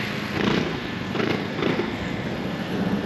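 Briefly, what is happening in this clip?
City street traffic heard while walking: cars and a motor scooter passing a crossing.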